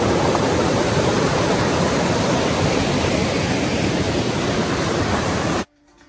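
River water rushing steadily over shallow cascades and rapids, cut off suddenly near the end.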